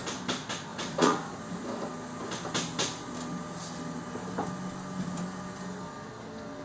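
Sheet-metal combustor can of an Orenda 14 turbojet clinking and knocking against the engine casing as it is fitted into place. The knocks come in clusters, the loudest at about a second in, with more around three seconds.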